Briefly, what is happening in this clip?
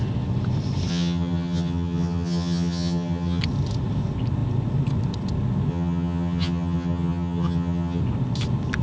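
Steady low rumble of a moving van heard from inside the cabin, with a few scattered sharp little clicks and ticks over it.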